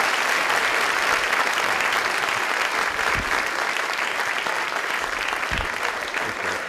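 A large audience applauding: dense, steady clapping that eases off a little toward the end.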